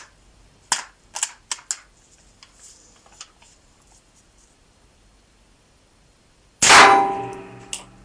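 Pallas BA-15 .22LR manually cycled rifle: a handful of metallic clicks as its action is worked, then, about three-quarters of the way in, a single loud gunshot with a ringing echo that dies away over about two seconds.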